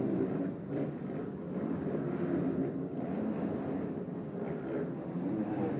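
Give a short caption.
Several supercross motorcycles' engines running and revving on the dirt track, their pitch rising and falling, heard across an indoor arena.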